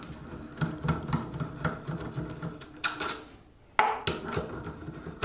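Ratchet clicking in a quick run for about two seconds as connecting-rod bolts are loosened, followed by sharp metal knocks and clinks as the steel rod cap and bolts are taken off and handled.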